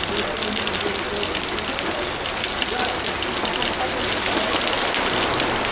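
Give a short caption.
Heavy rain pouring onto a street, a dense steady hiss full of fine drop patter.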